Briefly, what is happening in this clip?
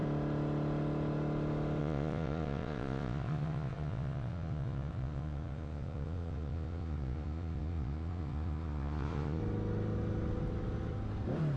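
Kawasaki GT550's air-cooled inline-four engine running at road speed. Its pitch changes in steps and glides with gear changes and throttle.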